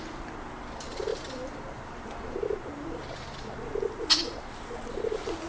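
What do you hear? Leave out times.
Mourning dove cooing.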